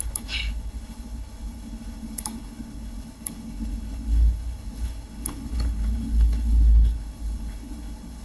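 A few scattered computer mouse clicks, short and sharp, spaced irregularly over a low background rumble and a faint steady hum.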